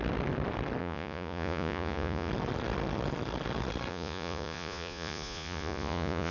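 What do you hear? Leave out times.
Propeller-driven fighter planes' piston engines running at high power as they take off, a steady, dense engine drone.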